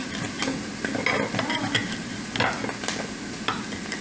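Kitchen knife slicing through rolled fresh spinach leaves on a ceramic plate: a crisp cut with a short tap of the blade on the plate, repeated roughly twice a second.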